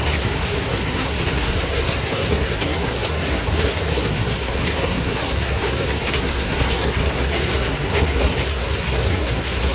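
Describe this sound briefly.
Outdoor ambience.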